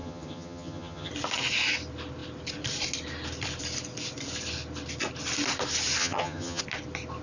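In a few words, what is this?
paper handling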